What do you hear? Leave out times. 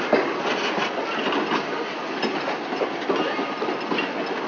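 Railroad cars of a heritage excursion train, open-sided passenger cars and a Southern Pacific baggage car, rolling past on jointed track: steady wheel rumble with irregular clicks and clanks from the wheels.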